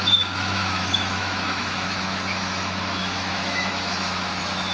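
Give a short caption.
Crawler bulldozer working: its diesel engine runs steadily while its steel tracks give short, high metallic squeals and clanks.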